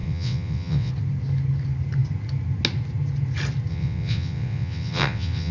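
A steady low rumble with about five scattered short clicks as a hand handles crumbly green slime and plastic capsules on a wooden table.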